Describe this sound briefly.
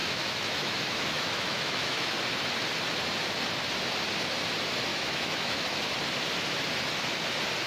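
Waterfall pouring over rock ledges into a pool close by: a steady, unbroken rush of falling water.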